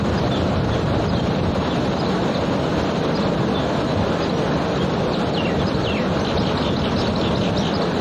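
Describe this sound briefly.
Waterfall pouring over rocks: a loud, steady rush of falling water.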